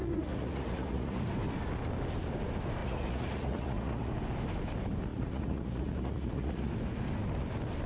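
Steady wind buffeting the microphone at the open door of a fast-moving train, over the rumble of its running gear, while a passenger train passes close by on the next track.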